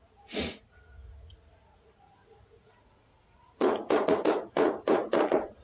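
Plastic toy animal knocking on a tabletop: one light knock about half a second in, then a quick run of about eight sharp taps over two seconds starting about three and a half seconds in.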